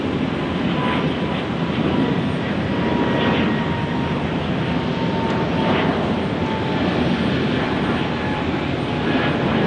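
Airbus A220's twin Pratt & Whitney PW1500G geared turbofans at takeoff thrust as the jet climbs away: a steady, dense engine rumble with a thin whine that slowly falls in pitch.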